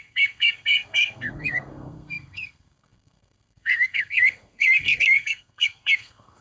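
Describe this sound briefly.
Ducklings peeping.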